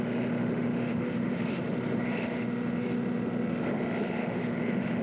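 Steady drone of airport apron machinery around a parked jet airliner at the gate, with a low steady hum under it.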